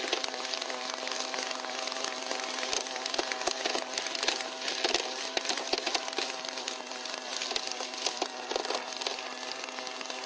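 A crashed RC helicopter's engine keeps running at a steady high speed while the machine lies on its side, with many short clicks and knocks as the spinning rotor head strikes the grass and dirt.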